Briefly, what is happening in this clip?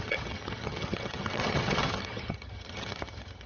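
A few scattered sharp clicks and knocks, one with a brief ringing tone, over a faint background.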